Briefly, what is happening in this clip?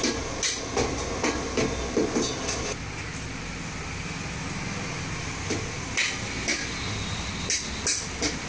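Light, irregular clicks and taps from hands picking small balls of cashew dough off a wooden board and pressing them onto a ball of sweet, in two runs of several taps each. Under them runs a steady low background rumble.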